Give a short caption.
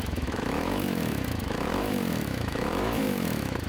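Suzuki SB Tracker 250 motorcycle engine running through its modified aftermarket carbon-fibre-look silencer.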